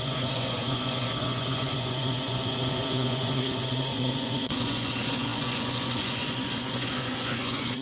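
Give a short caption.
Thickness planer of a combination woodworking machine running with a steady hum.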